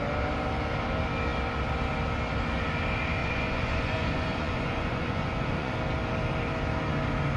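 Steady hum of distant road traffic, with trucks and cars passing.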